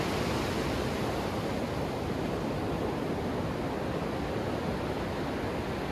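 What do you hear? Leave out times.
Ocean surf breaking and washing up the sand close to the microphone.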